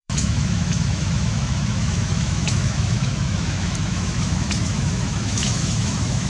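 Steady low rumbling noise with a hiss above it, cut by a moment of silence right at the start.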